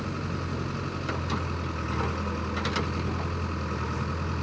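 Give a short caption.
JCB 3DX backhoe loader's diesel engine running steadily while the backhoe arm digs and lifts soil.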